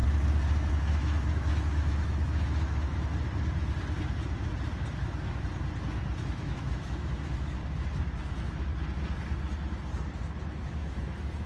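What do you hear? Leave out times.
Norfolk Southern freight train of loaded steel-slab gondola cars rolling past behind its diesel locomotives.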